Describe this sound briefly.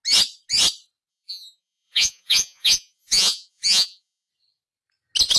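Long-tailed shrike (pentet) singing: long runs of fast, chattering pulsed notes that rise and fall in pitch, broken by short sharp single calls.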